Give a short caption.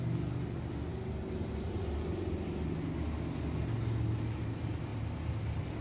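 A 2021 Freightliner fire rescue truck's engine idling steadily.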